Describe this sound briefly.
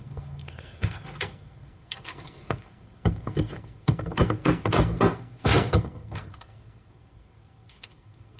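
Sharp metallic knocks and clinks coming in scattered clusters as steel fasteners and parts are handled and fitted into aluminium motorcycle crankcase halves on a metal bench, with quiet gaps between.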